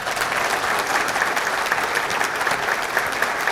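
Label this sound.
applause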